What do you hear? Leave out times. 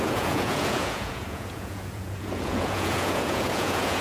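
Ocean waves washing onto a beach.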